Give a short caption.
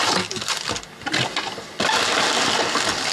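Plastic wrapping and foil trading card packs crinkling and tearing as a card box is opened and its packs are pulled out and stacked, with small clicks of cardboard.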